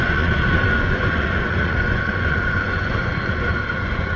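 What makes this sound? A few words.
motorcycle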